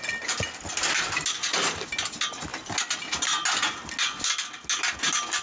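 Rapid, irregular clinking and knocking, typical of metal harness fittings and the cart's gear rattling around a Clydesdale in the shafts.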